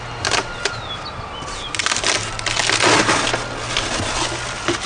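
Large cardboard carton being pried open by hand: the lid and flaps creak, crinkle and pop loose in scattered clicks. There is a louder stretch of cardboard scraping and crumpling about two seconds in, and another sharp crackle near the end.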